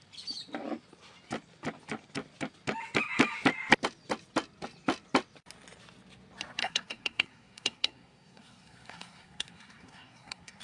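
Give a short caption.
Pestle pounding in a mortar, grinding chili and garlic for a dipping sauce.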